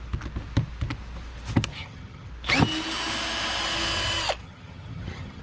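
Power drill backing out a screw hidden in a sawdust-covered board: a few light clicks and knocks, then the drill spins up about two and a half seconds in, runs with a steady whine for about two seconds and stops abruptly.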